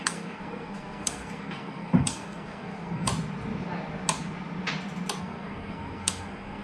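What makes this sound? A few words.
ticking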